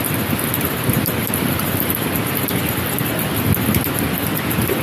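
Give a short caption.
Firewood crackling as it burns in a folding metal fire stand: irregular sharp snaps and pops, sometimes several in quick succession, over a steady low background.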